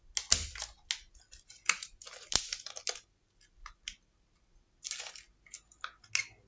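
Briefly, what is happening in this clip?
Hands working on a disassembled smartphone: scattered small clicks and taps of plastic parts.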